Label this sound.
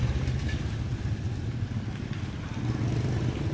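motorbike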